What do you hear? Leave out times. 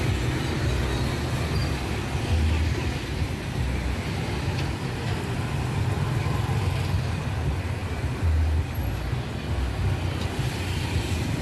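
Steady street traffic rumble, with motor vehicles passing close by, and some voices in the background.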